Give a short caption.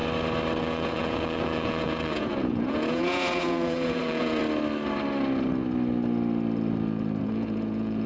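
Sport motorcycle engine at high revs, heard close from the bike itself.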